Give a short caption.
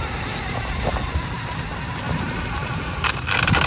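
Losi Baja Rey 2.0 RC desert truck, a 3700Kv brushless electric, driving over gravel and grass.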